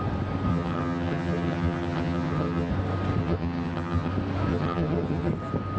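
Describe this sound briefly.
Aircraft tow tractor's engine running steadily as it tows a Boeing 747-8 jumbo jet, with a steady high-pitched whine above it and scattered knocks.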